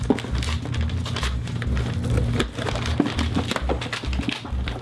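Packaging being torn open by hand: a dense run of irregular ripping, crackling and crinkling of paper and plastic wrapping, with paper rustling as a letter is unfolded.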